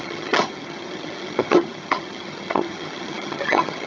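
Plastic tabs of a sewing machine's front cover snapping into place on the back cover as it is pressed home. A series of sharp clicks, loudest a little over one and a half seconds in.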